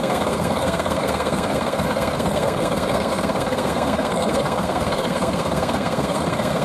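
An engine idling steadily with a fast, even pulse.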